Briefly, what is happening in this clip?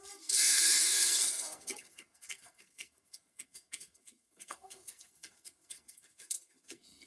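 Domestic hens clucking softly in a henhouse.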